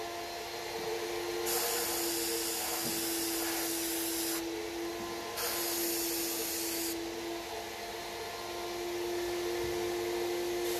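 QTech HVLP turbine paint sprayer: the turbine blower motor runs with a steady whine. The spray gun's hiss of air and paint comes in three bursts, about one and a half seconds in, around five and a half seconds in, and again near the end, as the trigger is pulled and released.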